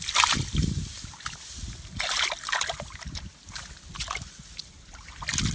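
Muddy water sloshing and splashing in irregular bursts as hands grope through a shallow water-filled hole for fish.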